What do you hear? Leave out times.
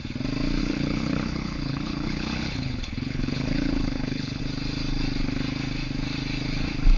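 ATV engine running under load, heard from the rider's helmet camera.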